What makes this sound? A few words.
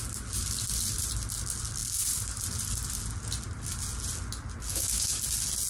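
rustling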